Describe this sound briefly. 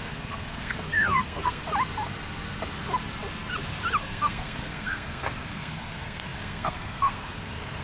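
A litter of two-week-old Miniature Australian Shepherd puppies whimpering and squeaking: many short, high squeaks scattered all through, over a steady hiss.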